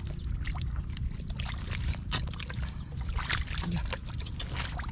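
Shallow water sloshing and splashing as someone wades and gropes by hand through weedy water, with scattered sharp splashes and a steady low rumble underneath.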